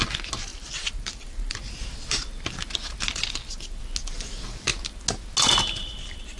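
Cardstock being folded and creased with a plastic bone folder: rustling and scraping of paper being bent and rubbed along its score lines, with a few sharp taps, the loudest a little before five and a half seconds in.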